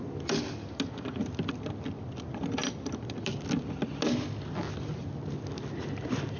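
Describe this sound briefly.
Handling of a latched plastic equipment enclosure, the stepper controller of a magnetic loop antenna, as it is turned over and set back into a cardboard box: scattered sharp clicks and knocks.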